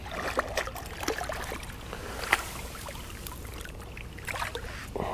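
Light water splashing and dripping with scattered small knocks, as a hooked catfish is landed into the boat.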